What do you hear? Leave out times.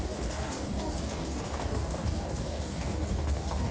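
A fishing vessel's engine running steadily under a constant wash of splashing water along the hull, with light scattered ticks.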